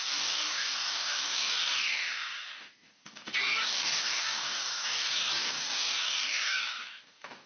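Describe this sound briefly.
Handheld angle grinder grinding a steel frame tube, the motor's pitch dipping again and again as the disc bites into the metal. It is weld prep: grinding the paint off and dressing the tube so there is plenty to weld.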